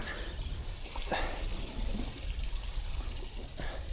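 Water slapping and lapping against the hull of a small drifting boat, a few splashes over a steady low rumble.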